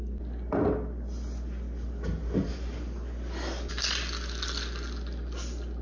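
Small hard objects being handled: one sharp clink about a second in, a few lighter knocks a little later, and a brief rustle near the middle, over a steady low hum.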